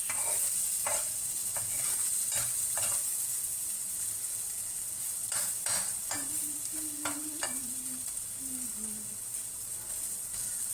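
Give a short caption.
Vegetables and egg sizzling steadily in a hot wok while a metal spatula stirs and scrapes them, with repeated clicks and knocks of the spatula against the pan.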